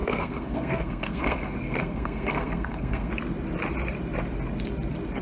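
A person biting into a crunchy honey-roasted sesame stick, with two sharp crunches just after the start, then chewing it with a run of faint crunches and one louder crunch near the end.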